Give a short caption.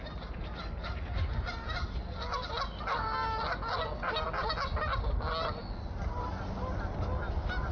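Geese honking on and off.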